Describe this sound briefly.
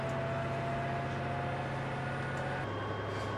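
Diesel railcar (KTR8000 'Tango no Umi') heard from inside the cabin pulling away from a station. The engine hum and a whine climb steadily in pitch as the train gathers speed.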